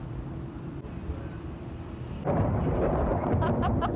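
Dust-storm wind: a steady low rush, then about two and a half seconds in a strong gust hits the phone's microphone with loud, rough buffeting.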